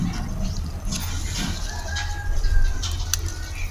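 Leaves and stems rustling and snapping as garden plants are picked by hand, with a bird calling in the background.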